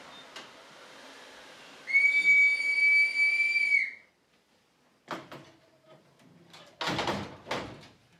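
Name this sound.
whistle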